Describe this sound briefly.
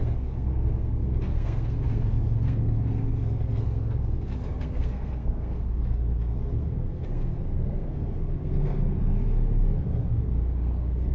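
Public bus heard from inside the passenger cabin on the move: a low engine drone that shifts in pitch a few times, with frequent rattles and knocks from the body.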